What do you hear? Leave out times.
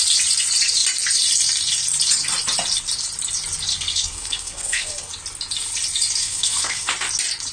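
Ginger strips sizzling in hot oil in a wok: a steady hiss with scattered sharp pops and crackles.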